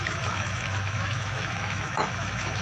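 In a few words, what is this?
sizzling pan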